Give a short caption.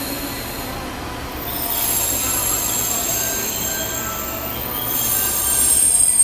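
A train's steel wheels squealing on the rails.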